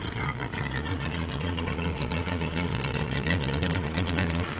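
Bass boat outboard motors running at low speed, a steady low engine drone. Near the end the drone drops away and wind and rushing water take over.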